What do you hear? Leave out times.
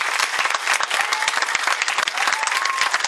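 Audience applauding: many people clapping fast and densely, loud and even throughout.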